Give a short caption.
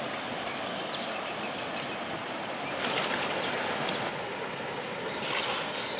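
River water flowing steadily over rocks.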